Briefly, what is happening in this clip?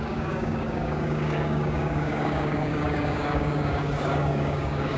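Helicopter flying overhead.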